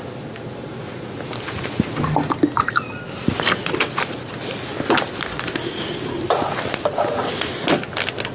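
Plastic water bottle being handled: scattered crinkles and clicks of the bottle and its cap, starting about one and a half seconds in.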